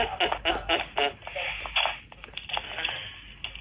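A woman's voice faintly heard through a phone's speaker on a call, thin and tinny, talking in short broken phrases.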